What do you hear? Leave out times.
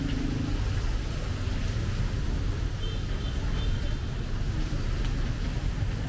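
Close road traffic in the rain: the low rumble of vehicle engines.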